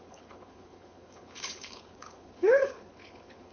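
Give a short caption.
Close-miked eating: chewing a mouthful of curry-sauced fettuccine noodles, with scattered small mouth clicks.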